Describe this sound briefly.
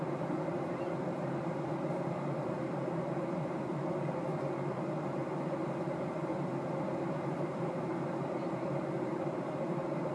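Steady cabin noise of an airliner in cruise flight: a loud, even drone of engines and rushing air that does not change, with a few steady hum tones in it.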